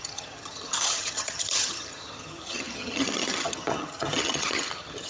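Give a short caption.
Eating sounds: chewing and crunching of food eaten by hand, in two spells of crackly noise.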